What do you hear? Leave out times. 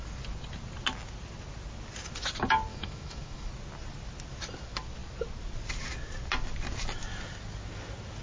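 Metal brake caliper hardware being handled and fitted: scattered sharp metallic clicks and clinks.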